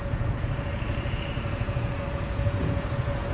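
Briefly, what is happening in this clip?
Steady engine and road rumble of a motorbike riding in slow city traffic, with a thin steady whine running through it.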